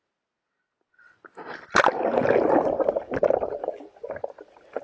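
A kayak capsizing for an Eskimo roll: after a moment of quiet, water churns and gurgles loudly from about two seconds in, broken by sharp splashes, heard from a camera that has gone under the water with the upturned boat.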